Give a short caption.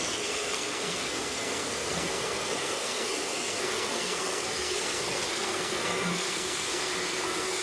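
Small 0-4-2 steam locomotive hissing steadily as it moves slowly past, steam blowing out low around its cylinders.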